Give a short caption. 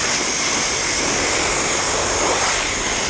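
Self-service car wash pressure-washer lance spraying a mountain bike.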